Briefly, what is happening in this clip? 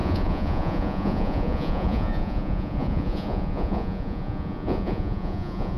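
Local passenger train running, heard from inside the carriage: a steady rumble with sharp clicks of the wheels over rail joints.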